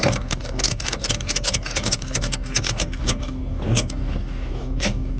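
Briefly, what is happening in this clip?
Ratchet strap being cranked tight around a tyre on a wheel dolly.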